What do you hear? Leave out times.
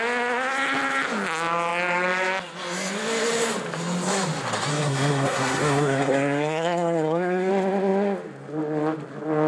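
Small four-cylinder rally cars revving hard past the camera one after another on a gravel stage. The engine note climbs and drops again and again as they shift gears and lift off, and the tyres rush on loose gravel.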